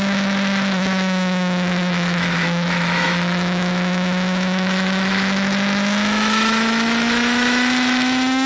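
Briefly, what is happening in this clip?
Racing motorcycle's engine heard onboard at speed on track, its note rising and falling through the corners.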